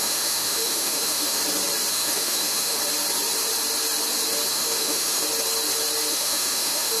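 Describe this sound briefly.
Large belt-driven vertical bandsaw running steadily with a constant hiss and a low hum, its blade cutting through a wooden board.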